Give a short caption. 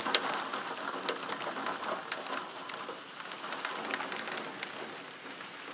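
Heavy thunderstorm rain pouring down, with many sharp drop hits, swelling and easing in gusts.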